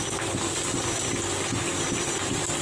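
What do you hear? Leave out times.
Battered potato and flattened-rice (chuda) patties frying in hot oil in a shallow pan: a steady crackling sizzle with many small scattered pops.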